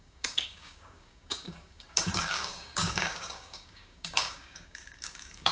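A puppy chewing and mouthing a toy: irregular clicks and crunching scuffs, some sharp, some lasting about half a second.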